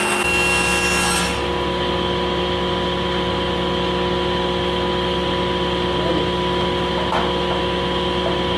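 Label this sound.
table saw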